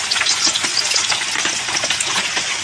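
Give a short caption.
Hot oil sizzling and crackling in a karahi as patterned flour-and-egg biscuits deep-fry, with a flat spatula gently stirring them.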